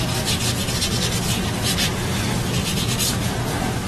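Several faint rubbing strokes of a pen or brush tip drawn across cardstock, over a low steady hum.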